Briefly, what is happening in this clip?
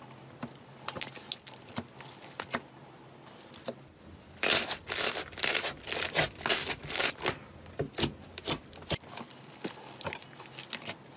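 Hands poking, stretching and squishing slime.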